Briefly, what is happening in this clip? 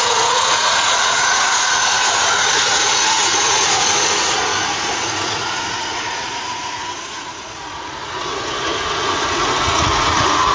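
Small electric motors and gearing of a garden-scale model locomotive and snowplough whirring as they push through deep snow, the pitch shifting with speed.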